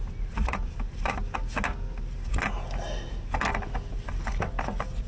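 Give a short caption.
Hand twisting a tight spin-on oil filter off a Polaris Ranger 800 EFI engine: rubbing and scraping against the filter canister and nearby parts, with scattered sharp clicks and knocks.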